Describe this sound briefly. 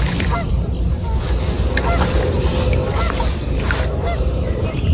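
Geese honking at a distance: a string of short, repeated honks, over a low rumble.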